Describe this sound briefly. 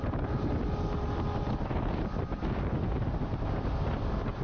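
Wind buffeting the microphone on a moving motorboat, over the boat's engine running at speed with a faint wavering whine.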